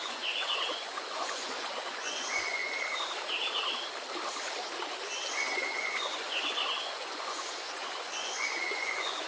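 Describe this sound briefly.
Shallow stream rippling steadily over rocks.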